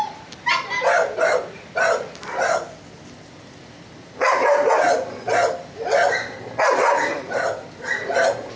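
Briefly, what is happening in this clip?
Dogs barking in a shelter kennel.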